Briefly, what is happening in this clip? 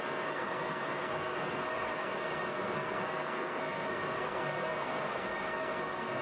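Colchester Master 2500 centre lathe running under cut, its geared headstock giving a steady whine over the hiss of the tool turning the bolt blank.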